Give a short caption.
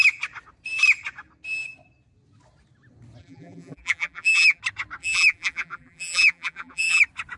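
Grey francolin calling.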